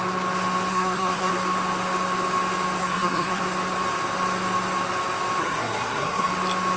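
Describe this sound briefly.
Air-cooled overclocking test-bench PC running as it reboots and boots: a steady electrical and fan hum with a constant high-pitched tone, and a lower hum that drops out briefly several times.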